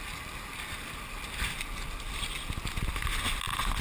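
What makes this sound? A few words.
wind noise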